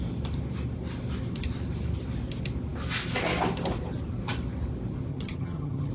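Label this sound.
computer keyboard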